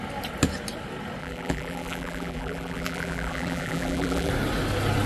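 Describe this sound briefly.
Eating sounds: a metal fork clicks sharply against a plate several times while noodles are sucked up and chewed. A motor vehicle passes on the road.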